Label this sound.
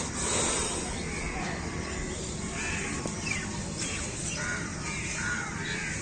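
crow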